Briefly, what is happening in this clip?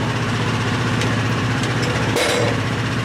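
An engine running steadily at a constant speed, with an even low hum.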